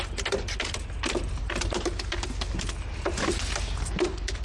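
A freshly landed flounder flopping on the boat deck: a quick, irregular run of slaps and knocks that stops shortly before the end.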